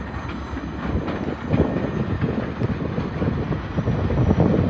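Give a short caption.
Steady road and engine noise inside a moving vehicle on a wet highway, with a constant drone.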